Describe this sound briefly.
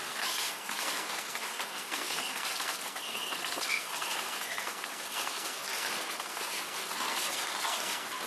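Loaded fuel tank cars of a freight train rolling past close by: a steady rush of steel wheels on the rails, broken by frequent clicks as the wheels pass over the track.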